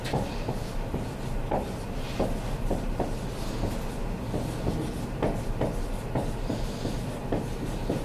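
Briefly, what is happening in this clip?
Dry-erase marker writing on a whiteboard: a string of short, irregular squeaks and taps from the pen strokes, over a steady low room hum.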